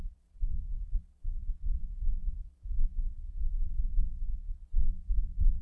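Low, irregular rumbling thumps with a faint steady hum behind them; the sound cuts out briefly a few times.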